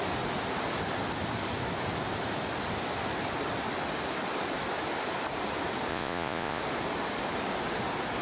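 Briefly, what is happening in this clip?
Ocean surf breaking on a sandy beach.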